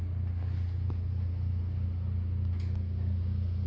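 Steady, loud low mechanical hum with a deep drone and a fainter tone above it, unchanging throughout.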